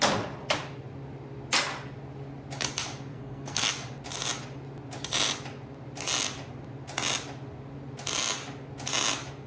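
MIG (wire-feed) welder laying short stitch welds on a steel shaft: about a dozen brief bursts of arc crackle, each under a second, spaced roughly every half second to a second, over a steady low hum.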